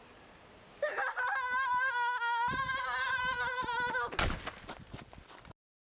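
A boy screams one long, wavering scream for about three seconds, then a single sharp gunshot-like bang, and the sound cuts off suddenly to silence near the end.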